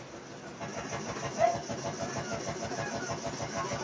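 A motor vehicle's engine running with an even low throb, getting louder about a second in, with one short high-pitched sound partway through.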